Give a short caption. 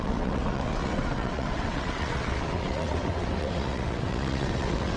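Freight cars of a long manifest train (boxcars, coil cars, gondolas, tank cars) rolling past close by: a loud, steady rumble of steel wheels on the rails.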